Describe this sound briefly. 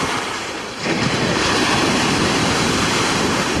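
Sea surf washing and breaking on a beach, with wind buffeting the microphone; the rushing water swells and eases several times.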